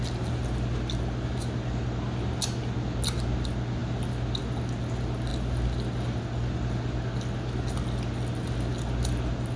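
A person chewing pizza, with scattered wet mouth clicks and smacks over a steady low hum.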